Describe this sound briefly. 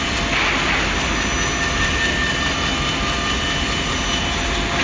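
Woodmaster WM-B2500 CNC jigsaw's reciprocating blade sawing steadily through a stack of thick wooden boards, with the machine's drive running.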